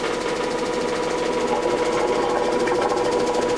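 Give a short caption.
Direct-drive front-loading washing machine running and vibrating hard, a steady hum with a fast buzzing rattle. The cabinet is shaking with no foam pads wedged beside it to damp it.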